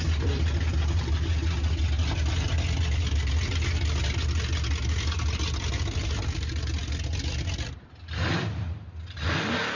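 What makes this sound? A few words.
car exhaust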